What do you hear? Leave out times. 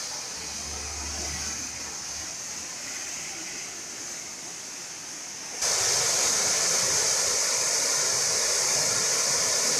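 A river in flood after a hailstorm, its brown floodwater rushing and churning loudly in rapids.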